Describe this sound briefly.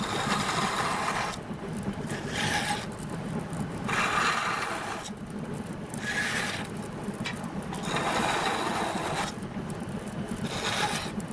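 Band saw running with a steady hum, crosscutting a narrow wooden strip into short blocks.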